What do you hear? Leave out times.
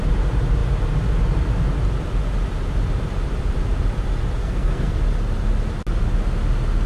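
Tour boat's engine running steadily, a low drone heard from on board as the boat cruises along the river.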